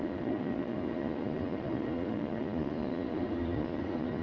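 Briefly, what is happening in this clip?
PESA Dart ED161 electric multiple unit approaching slowly under a station train shed.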